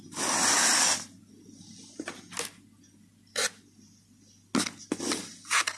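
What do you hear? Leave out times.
Handling noise of lighters and their packaging on a table: a sharp click.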